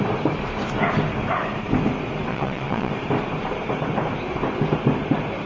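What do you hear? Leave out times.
Continuous low rumbling and crackling in the aftermath of a large explosion at an ammunition depot, with many small cracks and pops.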